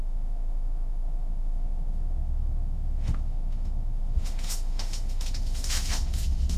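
Foil trading-card pack wrapper crinkling and rustling as it is picked up and handled, starting about halfway through, over a steady low hum.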